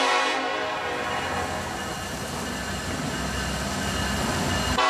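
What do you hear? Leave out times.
Grade-crossing bell ringing steadily over the low rumble of an approaching freight train.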